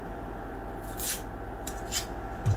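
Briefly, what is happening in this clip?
Dry, papery onion skin being peeled off by hand: faint, scattered crackles and rustles.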